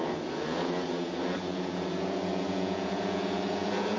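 Several speedway motorcycles' 500 cc single-cylinder methanol engines revving together at the starting tapes. Their pitch rises over the first second and is then held, the riders waiting for the tapes to go up.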